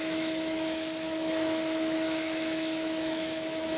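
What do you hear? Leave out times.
CNC milling machine spindle cutting a metal part with a gold-coated end mill.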